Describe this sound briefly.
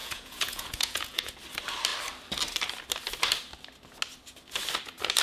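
Crinkling and rustling of a white plastic mailer bag as it is handled, torn open and pulled off a boxed mini photo studio, coming in irregular bursts. There are a few light knocks as the box is moved on the table.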